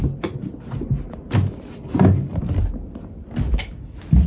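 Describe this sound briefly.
Scattered knocks, thumps and rustling from a handheld camera being moved about quickly.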